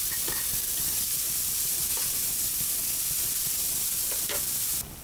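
Diced onion and julienned carrot sizzling steadily in hot oil in a frying pan, with a few faint clicks of the stirring spatula. The sizzle stops abruptly near the end.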